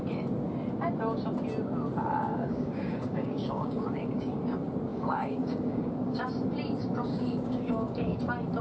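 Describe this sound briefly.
Airbus A350-900 cabin noise while taxiing after landing: a steady low rumble and engine hum, with faint passenger chatter throughout.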